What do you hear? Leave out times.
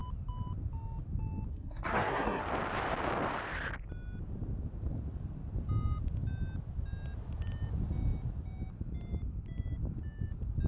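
XCtracer Mini IV variometer beeping.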